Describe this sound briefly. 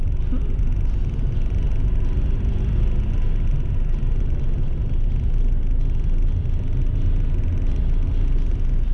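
Car driving at steady speed: a continuous low rumble of engine, tyre and wind noise picked up by a car-mounted action camera.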